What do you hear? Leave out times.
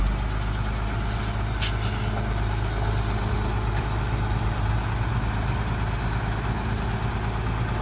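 Diesel engine of a Hyundai 5-ton dump truck running steadily while its bed is raised to tip a load of soil, with a few short knocks.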